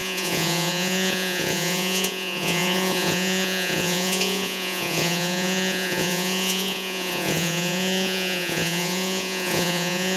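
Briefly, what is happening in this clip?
Two-stroke brush cutter engine running at high revs, its pitch dipping and recovering again and again as the cutting load comes and goes.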